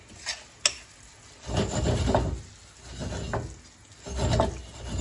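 Spatula stirring and scraping minced meat in a pan: three rubbing strokes, with a light click about half a second in.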